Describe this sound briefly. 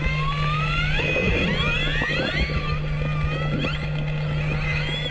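Killer whales calling underwater: many overlapping rising and falling whistles and squeals, over a steady low hum.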